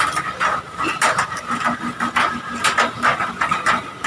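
Light clicks and rubbing from hands adjusting a ring light's tripod stand, phone holder and cables, scattered and irregular.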